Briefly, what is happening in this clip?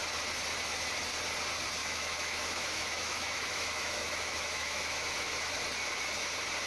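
Borewell drilling rig running steadily: a continuous low engine drone under an even hiss, with no change in pace.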